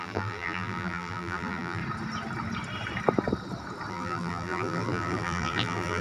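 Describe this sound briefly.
Tomato paste sizzling and bubbling in hot ghee in a pan, with scattered small pops and crackles, slowly growing louder.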